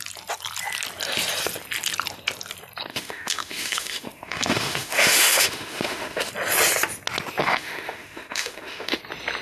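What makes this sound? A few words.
chewing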